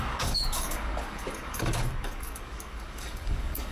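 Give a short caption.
Keys and shop doors being worked while the shop is locked up: scattered clicks and clanks over a steady low rumble of handling noise on a body-worn camera.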